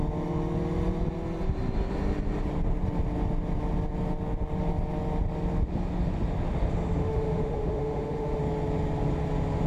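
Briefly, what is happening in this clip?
Suzuki Bandit 600's inline-four engine running at road speed under wind and road noise.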